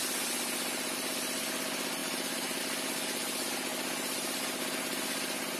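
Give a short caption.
Engine-driven homemade table saw running steadily, its large circular blade spinning under power.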